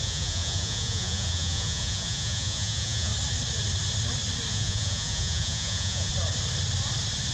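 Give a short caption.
Steady chorus of insects droning at several high pitches without a break, over a low rumble.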